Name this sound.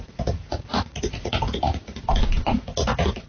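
keyboard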